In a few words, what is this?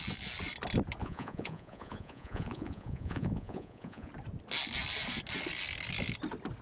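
fishing reel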